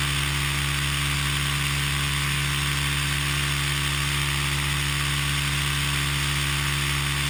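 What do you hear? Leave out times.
Cessna 172's piston engine and propeller droning steadily in level flight, with a constant hiss over it.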